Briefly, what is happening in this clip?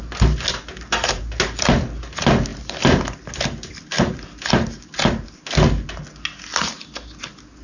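Hands squishing and kneading soft slime in a plastic tub.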